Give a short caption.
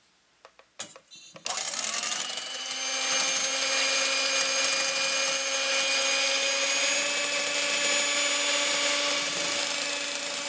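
Electric hand mixer whipping egg whites in a stainless steel bowl. A few small clicks come first.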